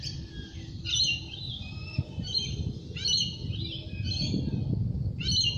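Birds singing: short, bright chirping phrases repeated about every second, over a low background rumble.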